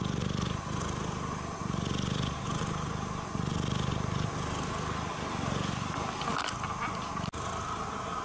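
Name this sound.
cat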